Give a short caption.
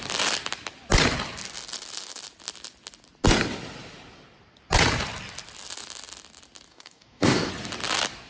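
Midnight Sunburn, a World Class 500-gram 12-shot aerial firework cake, firing its shells one after another.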